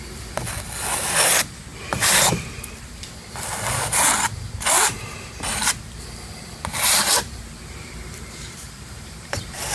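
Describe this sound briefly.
Thick paint being worked onto a canvas: about a dozen short, irregular scraping rubs.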